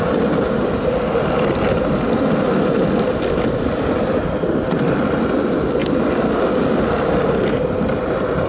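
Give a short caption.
KOTA longboard's wheels rolling steadily over asphalt, a continuous rumbling roll with a few faint clicks as they cross bumps in the pavement.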